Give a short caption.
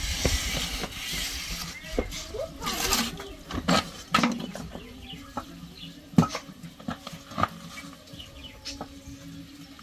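Food frying in a pan, stirred with a utensil.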